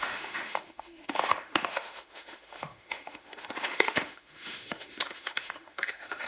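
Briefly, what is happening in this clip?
Cardboard box flaps and plastic-wrapped parts being handled while unpacking, with irregular rustling, crinkling and knocks of cardboard.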